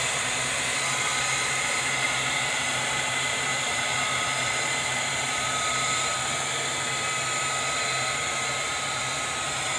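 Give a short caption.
Small handheld craft heat gun running steadily: a constant rush of blown air with a thin whine, played over wet acrylic pour paint.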